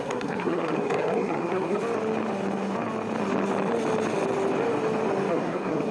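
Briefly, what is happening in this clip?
Motorcycle riding at steady speed on an open highway: engine running under heavy wind noise on the microphone, with passing traffic.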